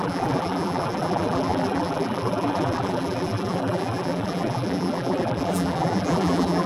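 Steady, even outdoor background rumble with no change in level. The cats make no sound, and there is one faint tick near the end.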